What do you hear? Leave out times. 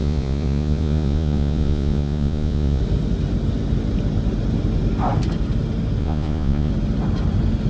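De Havilland Dragon Rapide's twin piston engines, heard from inside the cabin, running at low power in a steady drone through the landing rollout on the runway.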